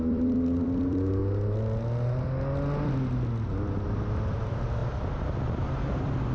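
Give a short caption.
Toyota MR2 Spyder's twin-turbo 1MZ-FE 3.0-litre V6 being driven hard: the engine note climbs and falls back again and again as it accelerates and comes off the throttle.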